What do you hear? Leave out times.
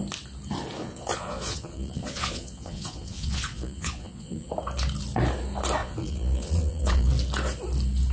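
Close-up eating sounds: a man chewing mouthfuls of rice and potato dal eaten by hand, with many irregular wet clicks from the mouth and the hand.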